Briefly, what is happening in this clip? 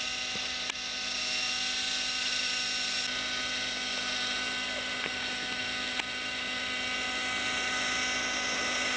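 Radio-controlled model helicopter's small combustion engine and rotors running with a steady high-pitched whine in flight.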